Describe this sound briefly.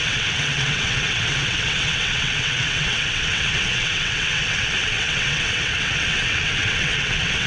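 Steady wind rush over the microphone on a moving motorcycle, with the low drone of a BMW R 1200 GS flat-twin engine holding an even cruise underneath.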